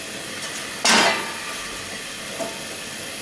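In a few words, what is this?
gas stove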